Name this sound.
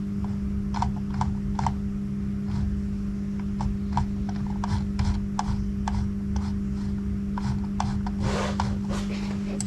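hum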